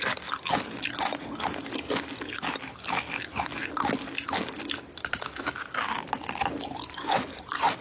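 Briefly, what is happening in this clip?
Close-miked chewing and biting of coconut palm weevil larvae (coconut worms) dressed in fish sauce.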